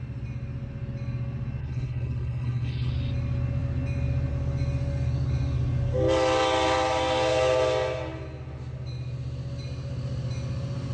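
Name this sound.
train horn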